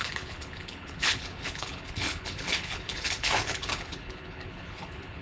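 Foil wrapper of a Panini Optic basketball card pack being torn open and crinkled by hand as the cards are pulled out: a run of sharp crackles that stops about three and a half seconds in.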